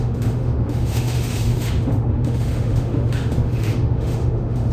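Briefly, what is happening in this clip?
Irregular rustling and crinkling of plastic treat bags and wrapped candy being handled and sorted, over a steady low electrical hum.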